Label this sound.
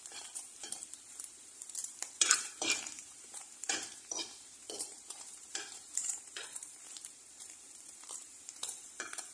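fork on pan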